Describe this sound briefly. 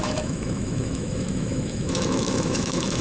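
Pieces of abura-age (deep-fried tofu) sizzling as they fry in a nonstick frying pan, with scattered clicks and taps as they are laid in and turned with chopsticks.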